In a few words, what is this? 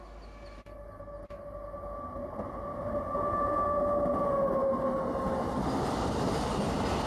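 freight train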